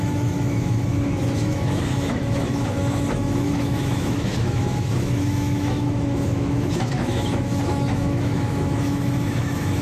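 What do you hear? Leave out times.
Sumitomo 490 excavator's diesel engine and hydraulics working under load, heard from the cab. There is a steady low rumble.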